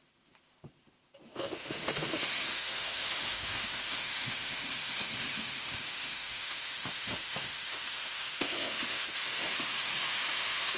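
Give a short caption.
Shredded cabbage and potato going into hot spiced oil in a steel kadhai.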